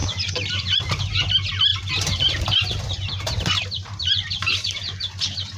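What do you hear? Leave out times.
A flock of chicks peeping: many short, high cheeps overlapping without pause, over a faint steady low hum.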